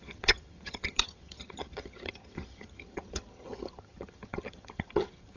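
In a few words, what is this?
chewing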